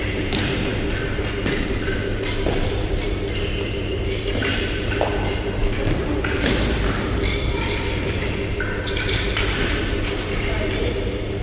Radley, Abingdon, UK - Fencing ambience
The sounds of a fencing class in action, practising their moves as part of a beginners course in fencing for all ages. Large sports hall ambience with extractor fan and metallic fencing sounds..